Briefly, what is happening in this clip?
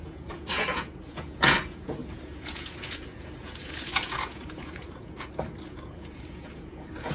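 Irregular clicks, taps and plastic snaps from a Zebra ZC100/300 card printer's feeder assembly being prised apart with a small flat screwdriver, gears and locking tabs coming loose, with crinkling of the plastic sheet beneath.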